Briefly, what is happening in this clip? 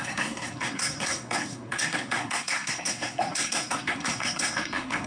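Wire balloon whisk beating raw eggs in a stainless steel bowl.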